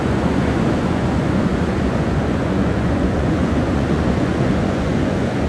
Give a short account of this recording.
Sound of the waves, Very hot weather, Zoom H6+ Rode NT4